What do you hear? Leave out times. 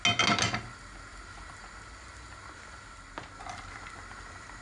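Butter melting in a nonstick frying pan with a faint sizzle, a knife tapping the pan a few times.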